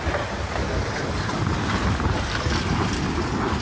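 Narrow-gauge passenger train running, heard from a coach window: a steady low rumble of wheels on the rails with quick irregular clicks and clatter.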